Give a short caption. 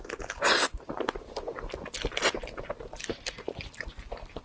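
Close-miked eating of a soft crepe 'towel roll' cake: irregular bites and wet chewing mouth sounds, with louder bites now and then.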